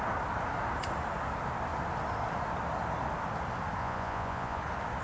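Steady outdoor background noise with a low rumble, unchanging throughout, with one faint sharp click about half a second in.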